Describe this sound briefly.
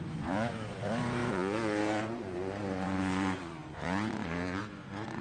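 Motocross bike engines revving hard and dropping off again and again as riders hit jumps and corners. The pitch climbs and falls many times, with short lulls between.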